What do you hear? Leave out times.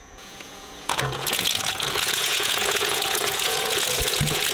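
Twin-shaft shredder crunching a plastic quadcopter drone, a dense run of cracks and snaps.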